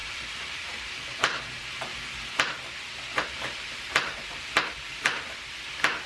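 Knife chopping vegetables on a cutting board: a run of about nine sharp, irregular clicks starting about a second in, over a steady hiss.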